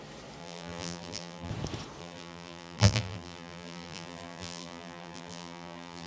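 A barber's comb and gloved hands working through hair, with soft rustling, then one sharp clack about two and a half seconds in and a few faint ticks, over a steady low hum.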